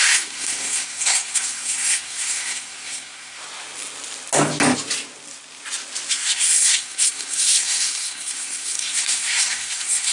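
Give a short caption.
Handling of an old cast-metal hand drill and its parts: rustling of gloved hands with small clicks and taps.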